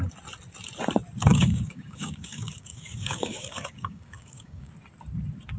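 Irregular rustling and crackling of dry leaf litter being stirred, loudest in a short scuffle about one and a half seconds in.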